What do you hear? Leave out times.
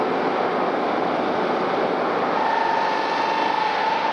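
Automatic valve-polishing machine running, a steady dense machine noise.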